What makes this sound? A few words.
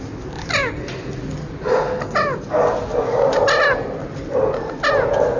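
animal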